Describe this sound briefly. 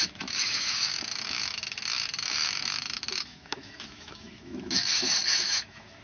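Baitcasting reel's drag buzzing as a hooked stingray pulls line off.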